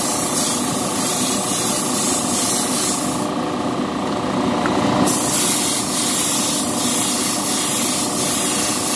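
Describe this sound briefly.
Airbrush spraying a black base coat.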